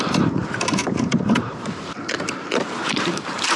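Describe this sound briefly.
Fishing reel and tackle clicking and rattling as a freshly jigged blue runner is reeled up and handled on a kayak.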